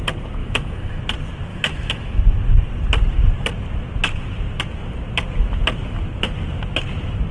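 Two LED lightsaber blades clacking together in a steady, staccato rhythm of about two strikes a second, with a brief pause near the middle. The strikes stop about seven seconds in.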